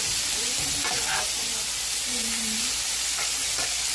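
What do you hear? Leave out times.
Asparagus sizzling in hot oil in a frying pan while being stirred, the utensil scraping and knocking against the pan now and then.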